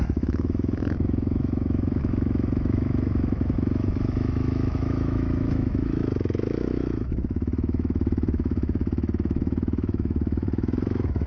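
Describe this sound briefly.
Dirt bike engine running under way, its pitch rising and falling several times as the rider works the throttle, picked up by a helmet-mounted camera.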